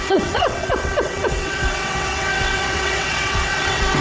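Handheld cordless vacuum cleaner running steadily with a constant whine. A few short, falling vocal exclamations sound over it in the first second and a half.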